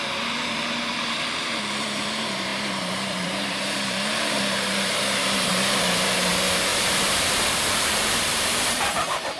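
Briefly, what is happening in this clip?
Open-class pulling tractor's engine at full power pulling a weight-transfer sled.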